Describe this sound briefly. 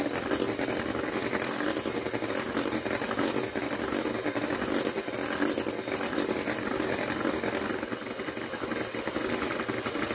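Electric hand mixer running steadily, its two beaters whisking thin egg-and-sugar cake batter in a bowl.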